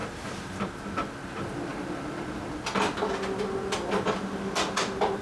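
Office printer printing a page: a string of irregular clicks and clunks, with a faint steady whirr from about two and a half seconds in.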